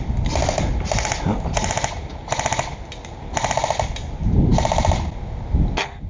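Airsoft electric guns firing a string of short full-auto bursts, each a rapid rattle of evenly spaced shots lasting under half a second. A single sharp snap comes near the end.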